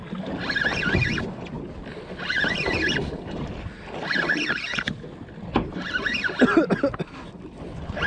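Spinning reel being cranked in short bursts, about one every one and a half to two seconds, as an angler pumps and winds a hooked yellowtail kingfish up to the boat, with a few sharp clicks near the middle. Wind and water hiss underneath.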